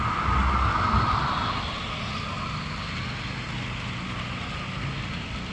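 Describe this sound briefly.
HO-scale model train running on the layout, its wheels rolling on the track with a steady hiss. The model EMD GT26CW diesel locomotive's motor whine sets in and grows louder as it comes close.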